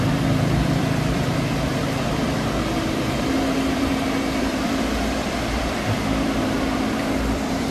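A steady low mechanical hum with held low tones over a wash of noise. The lowest tone drops out about three and a half seconds in.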